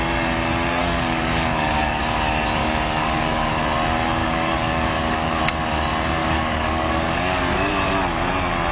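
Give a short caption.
Small outboard motor on a folding fishing boat running steadily under way, its pitch wavering slightly.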